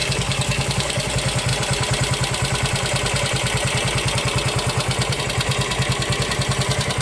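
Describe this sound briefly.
Ducati 350 Sebring single-cylinder four-stroke engine idling steadily with an even beat.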